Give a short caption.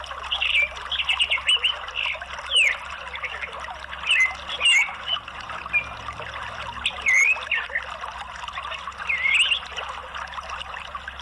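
Orange-headed thrush giving many quick, short chirps in clusters, over a steady sound of flowing water.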